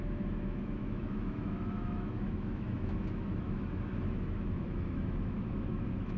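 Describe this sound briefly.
Massey Ferguson 7718S tractor's six-cylinder diesel engine and drivetrain running steadily under way, heard from inside the cab.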